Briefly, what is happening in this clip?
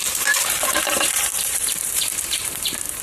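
Eggs sizzling as they fry in hot oil in a pan.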